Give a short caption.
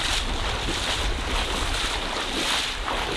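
Water splashing and swishing as legs in waders push through shallow marsh water, with wind rumbling on the microphone.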